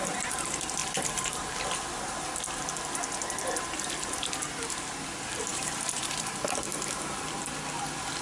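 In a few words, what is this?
ambience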